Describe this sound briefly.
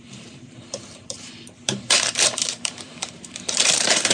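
Irregular clicks, taps and light knocks from things being handled and set down at close range, with a few sharper knocks.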